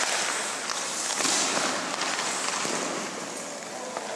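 Ice skate blades scraping and carving on rink ice, a high hiss that swells about one and a half seconds in, with an occasional sharp click.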